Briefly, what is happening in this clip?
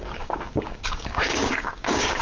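A person biting into braised lamb ribs, tearing meat off the bone and chewing with the mouth open, in irregular bursts of smacking and crunching.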